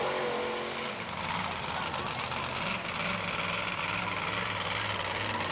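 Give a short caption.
Off-road mud truck's engine revving hard, its pitch rising and falling repeatedly as the tires spin through the mud.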